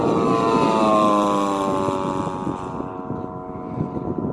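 Petrol engine and propeller of a large radio-controlled scale warbird model flying past: a steady engine drone, loudest about a second in, whose pitch drops as the plane goes by and then fades away.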